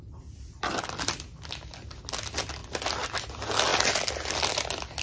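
Clear plastic packaging bag crinkling as a phone case is handled and slid into it. The crackling starts about a second in and is heaviest near the end.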